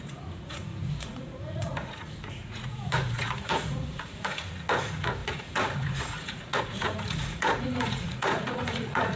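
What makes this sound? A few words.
stirring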